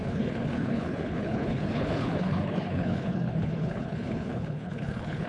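Racing karts with single-cylinder four-stroke OHV clone engines running at speed around the dirt oval, a steady drone of several engines together.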